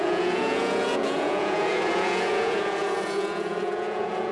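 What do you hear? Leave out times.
A pack of 750 Superstock road-racing motorcycles at full throttle, many engines revving together in a high-pitched wail.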